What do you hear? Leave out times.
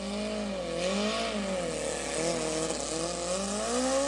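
Modified garden tractor engine running at full throttle while pulling the sled.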